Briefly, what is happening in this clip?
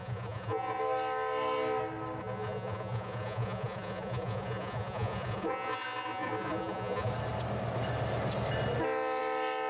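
Morristown & Erie #20 diesel switcher approaching, its engine running steadily and growing louder as it nears. It sounds its air horn in the grade-crossing signal: two long blasts, a short one.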